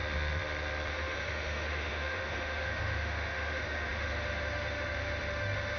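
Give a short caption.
Paramotor engine and propeller running steadily in flight, holding one even pitch.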